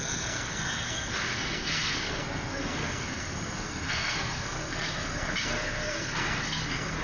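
Steady, loud factory-floor din of a welding and metal-fabrication shop, with several short hissing bursts rising out of it every second or two.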